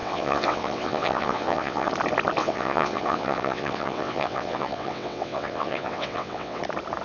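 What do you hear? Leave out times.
Watery chicken liver curry boiling hard in a large metal pot: a steady, dense bubbling made of many small pops.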